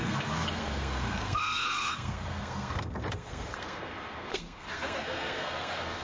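A car running, with short wavering tyre squeals near the start and about one and a half seconds in, then a few sharp clicks.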